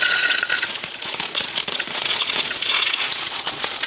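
Plastic sheeting crinkling and crackling as it is handled, a dense run of small crackles.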